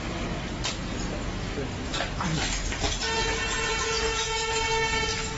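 A few faint snips of hair-cutting scissors about one and two seconds in, then a steady horn-like tone held for about two and a half seconds from about halfway.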